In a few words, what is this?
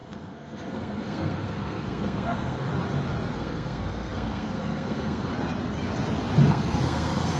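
traffic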